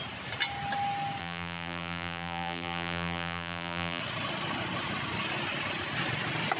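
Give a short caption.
Steady street traffic noise, with a few light knocks of a cleaver chopping roast pork on a wooden chopping block.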